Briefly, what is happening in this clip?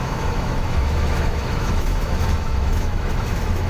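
Mitsubishi BM 117 bus under way, heard from inside: a steady low engine drone.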